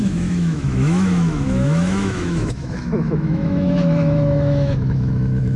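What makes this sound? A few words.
snowmobile engine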